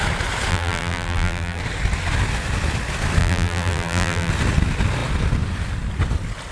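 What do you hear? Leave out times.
Wind buffeting the microphone with a low rumble, over waves washing and breaking against shoreline rocks.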